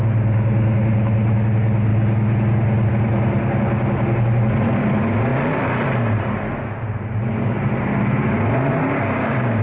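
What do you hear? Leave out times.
Year One crate 350 cubic-inch V8 in a 1966 Chevy II Nova running through its exhaust.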